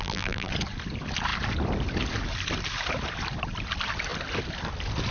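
Double-bladed paddle strokes dipping and splashing beside a sit-on-top kayak, over a steady low rumble of wind on the microphone.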